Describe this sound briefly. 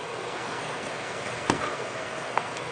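Plastic canning funnel and sauce-filled glass jars knocking lightly together as the funnel is moved between jars.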